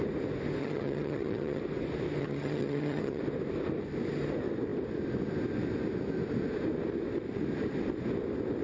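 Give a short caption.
Twin motors and propellers of a Nitroplanes Grand Cruiser RC plane running steadily in flight, picked up by a camera riding on the plane as a loud, steady low noise mixed with wind on the microphone.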